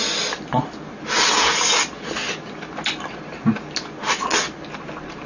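A person eating instant noodles: two long airy slurps, then chewing with a few small clicks and smacks.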